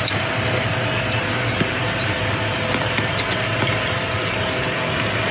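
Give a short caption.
A steady machine hum with scattered light metallic clicks and clinks.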